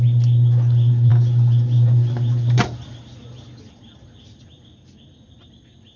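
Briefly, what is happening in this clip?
Metal clinks and clicks from handling a car stereo's sheet-metal chassis and circuit board.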